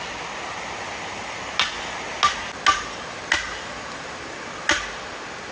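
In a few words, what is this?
mallet and chisel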